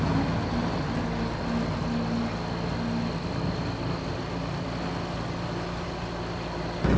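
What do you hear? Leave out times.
Schlüter Profi Trac 3500 TVL tractor's 11.5-litre MAN diesel engine working under load, pulling a five-furrow plough, with a steady high whine over the engine note in parts.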